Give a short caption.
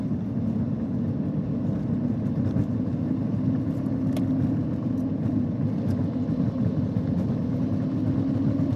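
Car engine running under steady driving with tyre and road noise, heard from inside the car.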